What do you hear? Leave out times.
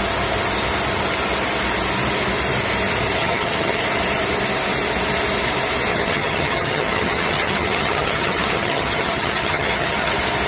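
Chicken thigh frying in a stainless steel pan: a steady sizzle of bubbling fat, over a steady hum.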